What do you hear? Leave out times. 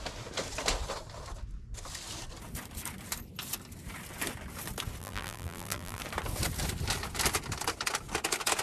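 Thin titanium sheet of a new roll-up stove chimney pipe being handled and rolled into a tube: a dense run of irregular metallic crinkles and clicks.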